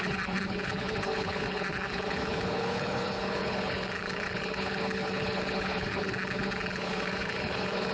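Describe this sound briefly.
Blade 200QX quadcopter's four motors and propellers whining steadily, heard through the onboard keychain camera's microphone.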